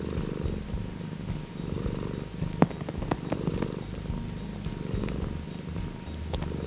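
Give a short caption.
A Scottish Straight cat purring steadily.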